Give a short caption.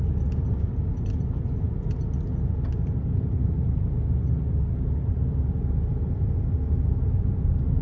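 Car driving, heard from inside the cabin: a steady low road rumble.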